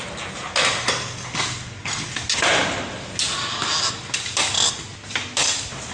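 A run of about ten irregular knocks and clicks, each with a short echo, over a low steady hum.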